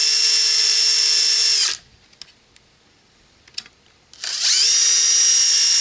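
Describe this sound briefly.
Handheld electric sander with a round sanding disc, running with a steady high whine as it sands an old wooden stand.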